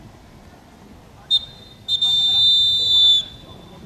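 Referee's whistle: a short blast about one and a half seconds in, then a long blast of over a second, shrill and slightly warbling.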